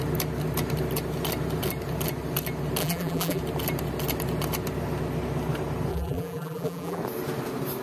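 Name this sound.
grease gun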